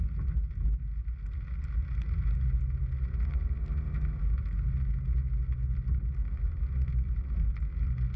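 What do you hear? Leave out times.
Car driving slowly up a gravel road: a steady low rumble of engine and tyres on the gravel, with engine tones that rise and fall a little.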